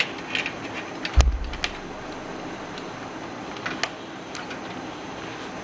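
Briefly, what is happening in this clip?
Scattered light clicks and knocks of cables and plastic connectors being handled and plugged in inside a computer case.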